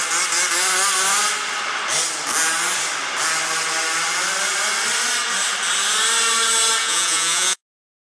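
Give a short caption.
Zenoah 29cc two-stroke engine with a Samba tuned pipe in an MCD W5 RC car, revving up and down repeatedly as the car is driven.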